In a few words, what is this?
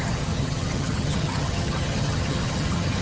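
ambient noise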